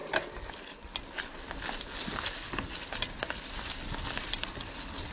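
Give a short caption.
Mountain bike rolling along a forest single track, its tyres crackling over the ground litter with many scattered clicks and snaps.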